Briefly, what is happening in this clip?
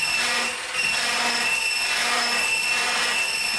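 Electric hand blender with a whisk attachment running steadily with a high whine, beating thick flour batter in a glass bowl.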